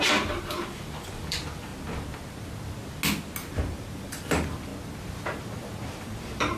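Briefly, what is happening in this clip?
Irregular clicks, taps and light scrapes of thin wire pieces and cables being handled and set down on a chipboard board.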